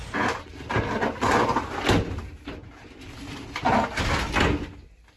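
RV glass sliding shower doors being slid back and forth on their track, rattling and squeaking, with sharp knocks at irregular intervals a few times a second. This is the noise the owner complains of in these doors.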